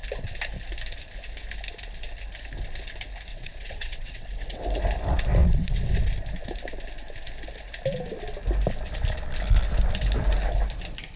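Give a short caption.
Underwater ambience in the sea: a low rumble of moving water with fine scattered crackling.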